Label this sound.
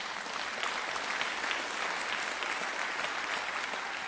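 applause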